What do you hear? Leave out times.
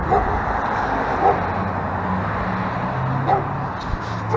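A dog barking.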